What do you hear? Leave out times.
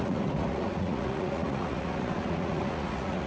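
JR 185 series electric train's MT54 DC traction motors, heard inside the motor car running at speed: a steady growling motor whine of unchanging pitch over wheel-on-rail rumble.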